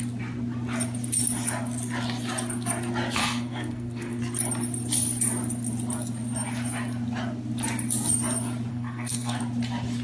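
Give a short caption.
Two dogs play-fighting: scuffling and short, irregular dog noises, with a few louder bursts, over a steady low hum.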